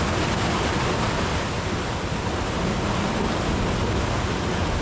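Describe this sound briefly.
Sea waves breaking and washing up a sandy beach among rocks.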